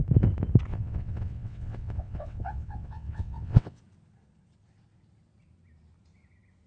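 Phone microphone handling noise: rubbing, knocks and a low rumble, with a run of short high animal squeaks about two seconds in. A sharp knock just before three and a half seconds in ends the rumble, leaving near silence with a few faint high chirps.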